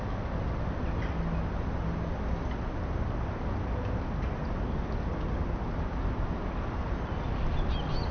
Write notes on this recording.
The Binckhorst Mapping Project